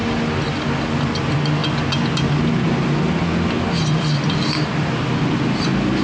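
Light metallic clicks and clinks of a standard Suzuki TS125 piston rocking loose inside a two-stroke 125cc scooter cylinder that is bored out for a 56 mm piston. The piston rattles because the bore is far too big for it. The ticks come in two clusters, a little after a second in and again around four seconds, over a steady low hum.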